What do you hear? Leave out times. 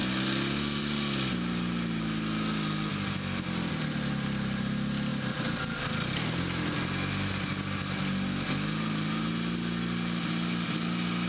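Off-road vehicle's engine driving across sand dunes.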